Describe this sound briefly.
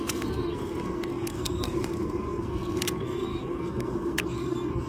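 Bird chirping.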